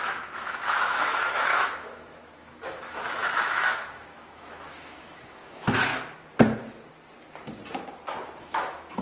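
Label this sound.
trowel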